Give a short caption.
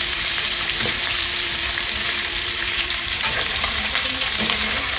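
Pork and string beans sizzling as they stir-fry in a steel wok, with a steady hiss, while a metal ladle stirs them and now and then clanks sharply against the pan.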